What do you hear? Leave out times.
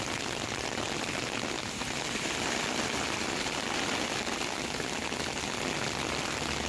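Heavy rain pouring onto a flooded road, a dense, steady hiss of drops on water and pavement.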